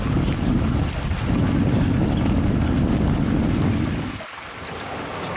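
A low rumble with light crackling over it, cutting off abruptly about four seconds in and leaving a soft crackling hiss with scattered small ticks, as a pot of chicken broth simmers on a small stove.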